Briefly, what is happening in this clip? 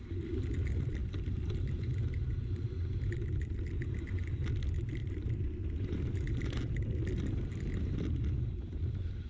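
Mountain bike rolling fast down a dirt trail, heard from a camera mounted on the handlebars: a steady low rumble with rattles and clicks of the bike over bumps.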